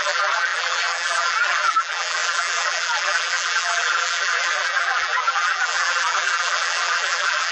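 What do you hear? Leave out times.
Surf washing onto a beach with a crowd's voices mixed into it, one loud, unbroken rush of noise. The old recording is thin, with no low end.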